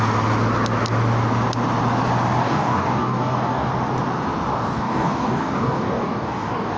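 Street traffic: cars driving past close by through an intersection, engine and tyre noise, with a low engine hum that fades about four and a half seconds in.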